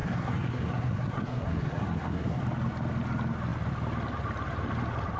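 ATV engine running steadily at low speed as the quad wades through deep floodwater. A faint high whine comes in about three seconds in.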